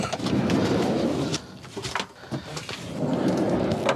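Sliding side door of a Citroën Jumper van rolling along its track, a rumble of about a second and a half that stops abruptly; a second, similar stretch of rumbling noise follows in the latter half.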